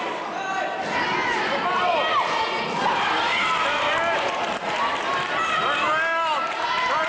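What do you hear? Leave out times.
Basketball game in a gym: sneakers squeak on the hardwood court in short arched chirps, clustered in a few runs of play, over a ball bouncing and a crowd talking.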